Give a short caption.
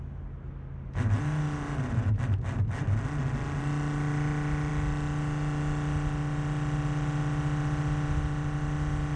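12-volt Flojet diaphragm pump of a soft wash rig running with a steady hum.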